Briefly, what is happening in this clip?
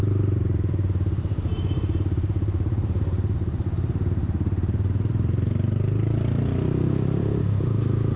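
Yamaha XSR155's single-cylinder four-stroke engine running through an aftermarket Akrapovic-replica exhaust, heard from a camera mounted on the moving bike.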